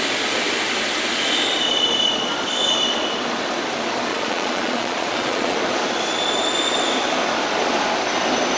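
Deutsche Bahn Intercity passenger coaches rolling slowly along the station track: a steady rumble of wheels on rail, with short high-pitched wheel squeals about one to three seconds in, again about six seconds in, and once more near the end.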